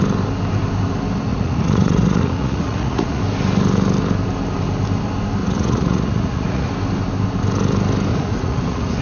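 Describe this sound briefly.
Long-haired domestic cat purring steadily, close up.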